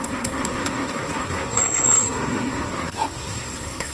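Stick-welding arc on a hydraulic cylinder barrel: a hissing crackle over a steady low hum, easing off a little about three seconds in.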